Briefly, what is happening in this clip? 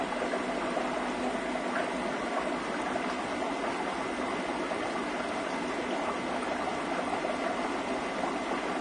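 Aquarium water circulation.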